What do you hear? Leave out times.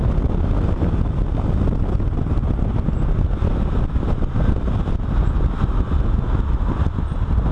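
A car driving at speed on a race track, its engine and tyre noise buried under heavy wind on the microphone, steady and dense throughout.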